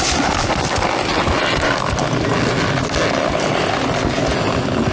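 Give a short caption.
Hoofbeats of a ridden Tennessee Walking Horse moving at a gait over grass and dirt.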